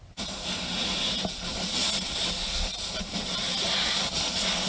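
Air hissing out of a truck tire through its open valve stem, starting suddenly about half a second in as the valve core comes out, and growing slightly louder: the tire is being deflated.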